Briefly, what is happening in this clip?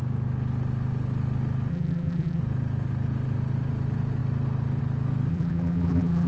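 Harley-Davidson V-twin motorcycle engine running steadily under way with wind noise.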